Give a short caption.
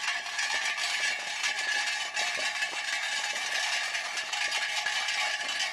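Ox-drawn cart rattling and clattering continuously as it is pulled along, with a steady ringing underneath.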